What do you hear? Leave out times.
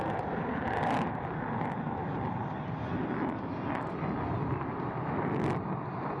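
Jet noise from an F-22 Raptor's twin Pratt & Whitney F119 turbofan engines as the fighter maneuvers overhead: a loud, steady, dense rumble with a few brief crackles.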